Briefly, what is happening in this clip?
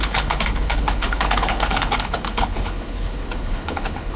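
Computer keyboard typing: irregular keystroke clicks at an unhurried pace.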